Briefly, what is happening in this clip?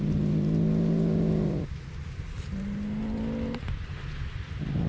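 Ginger kitten growling at a hand reaching towards it.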